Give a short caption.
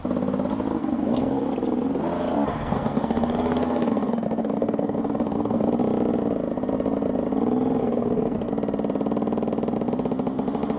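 Enduro motorcycle engine running under way, its pitch rising and falling with the throttle.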